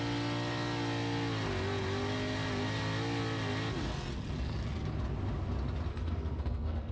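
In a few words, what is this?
race car engine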